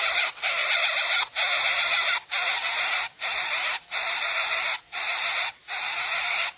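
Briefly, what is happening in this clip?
Coucal nestlings hissing and rasping in a fast, steady series of harsh noisy calls. The chicks are begging at the nest while one struggles to swallow its food.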